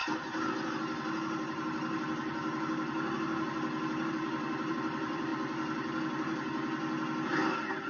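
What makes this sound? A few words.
motorcycle engine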